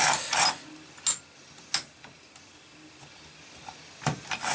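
Gears and shafts of an opened motorcycle gearbox turned by hand: short scraping, rubbing noises of metal parts, two sharp clicks about a second apart, then another scrape near the end, as the gearbox is stepped from fourth into fifth gear.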